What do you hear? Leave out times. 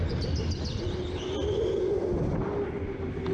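Electric go-kart motor whining from on board the kart.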